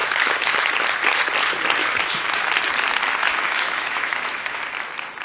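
Audience applauding, many hands clapping together; the applause fades out near the end.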